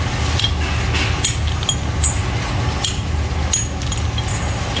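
Small hand hammer knocking cast brass valve bodies against a steel block, giving irregular sharp metallic clinks roughly two a second over a steady low hum.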